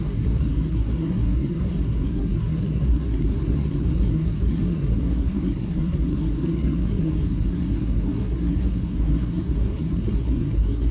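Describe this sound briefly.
Inside the cabin of a Boeing 737-700 taxiing: a steady low rumble from its CFM56-7B engines at taxi power.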